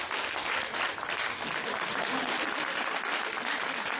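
Crowd of spectators applauding, a steady spatter of many hands clapping.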